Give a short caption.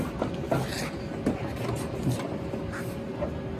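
Scattered light knocks and rubbing as a large-format printer is handled and lowered onto its stand, the hard plastic and metal parts bumping together.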